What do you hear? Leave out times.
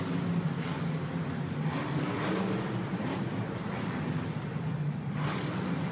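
El Toro Loco monster truck's supercharged V8 engine running hard with a steady, loud low engine note, echoing through an enclosed stadium.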